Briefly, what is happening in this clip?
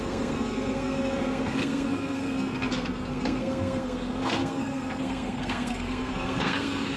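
JCB 3DX backhoe loader's diesel engine idling steadily.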